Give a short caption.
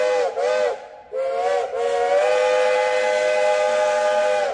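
Shay geared steam locomotive's chime whistle blowing a chord of several notes.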